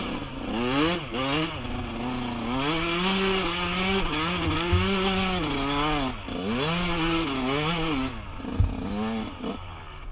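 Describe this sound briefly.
Yamaha YZ125 two-stroke single-cylinder engine being ridden hard, revving up and dropping back again and again as the rider accelerates, shifts and brakes round the track, over a low rumble of wind and ground noise.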